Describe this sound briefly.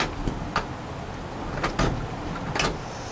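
A door being worked at the handle and latch: a handful of irregular sharp clicks and knocks.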